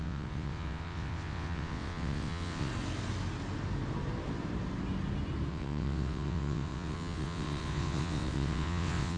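Busy street traffic: vehicle engines running close by with a steady low hum, swelling as vehicles pass about two and a half seconds in and again near the end.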